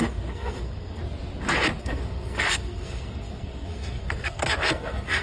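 Double-wall tumblers with plastic lids being handled on a cardboard shelf display: several short scrapes and rubs as they are picked up and set back, over a low steady hum.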